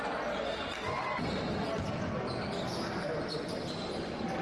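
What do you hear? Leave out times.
Basketball game in an echoing gym: the ball bouncing on the court amid constant crowd chatter.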